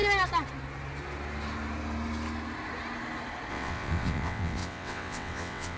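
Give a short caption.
A man's voice calling out in short shouts over outdoor street noise.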